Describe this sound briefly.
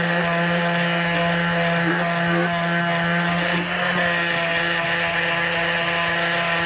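Electric power sander running at a steady speed with a constant motor hum, sanding down small boat parts as prep for paint.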